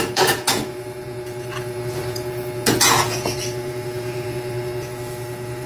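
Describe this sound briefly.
Metal tongs clanking and scraping against a large aluminium pan as stir-fried rice noodles are tossed: irregular sharp clanks, about ten in all, over a steady low hum.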